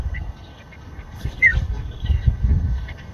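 Wind buffeting the microphone in gusts, easing for a moment about half a second in, with one short, slightly falling bird chirp about halfway through.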